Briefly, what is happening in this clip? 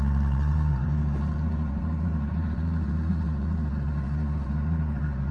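Heavy diesel engine running steadily with a low, even drone.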